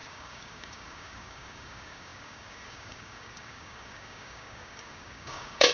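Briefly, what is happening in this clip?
A few short clinks and knocks from the cooking pan and its glass lid being handled as the solar oven is opened.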